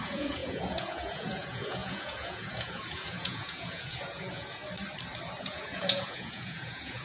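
Pakora batter patties shallow-frying in oil on a flat tawa over a low flame: a faint steady sizzle broken by scattered sharp pops and crackles.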